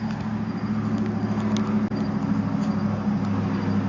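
A steady, loud, low motor hum, building slightly in the first second and then holding even, typical of a vehicle engine running close by.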